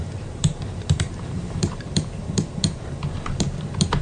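Computer keyboard keys and mouse buttons clicking irregularly, about a dozen faint, sharp clicks.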